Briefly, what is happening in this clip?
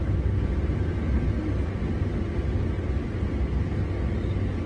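Steady low rumble inside the carriage of a chopper-controlled Sydney C set double-deck electric train as it rolls slowly along a platform and draws to a stop.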